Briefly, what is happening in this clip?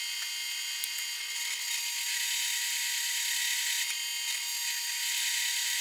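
Drill press running faint, its twist bit cutting through a steel block.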